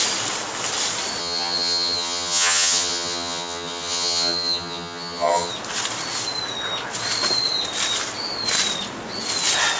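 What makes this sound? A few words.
bird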